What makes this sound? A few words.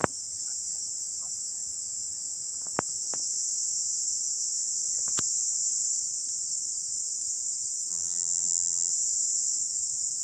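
insects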